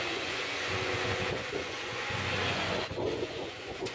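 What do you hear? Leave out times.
Tracked mobile shredder running steadily and chewing up scrap tyres, with a continuous mechanical din over a low diesel hum from the machines.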